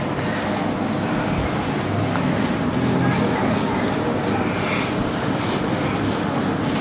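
Cloth wiping marker writing off a whiteboard: a steady rubbing of repeated back-and-forth strokes.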